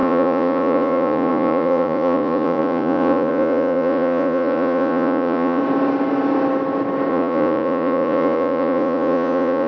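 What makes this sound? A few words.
boat engine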